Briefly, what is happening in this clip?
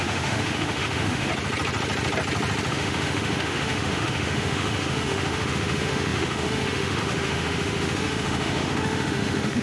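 Engine-driven organic-waste shredder running steadily under load, its small stationary engine and rotor grinding fruit waste into a wet pulp that pours from the chute. The sound stays even throughout, with no change in speed.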